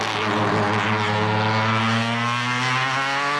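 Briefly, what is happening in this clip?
Alfa Romeo 155 V6 Ti DTM race car's V6 at full throttle.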